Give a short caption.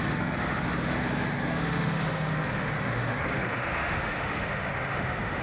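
Mercedes-Benz Actros truck's diesel engine pulling at low speed.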